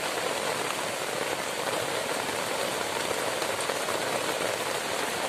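Heavy rain pouring steadily onto a simple shelter thatched with grass and palm leaves.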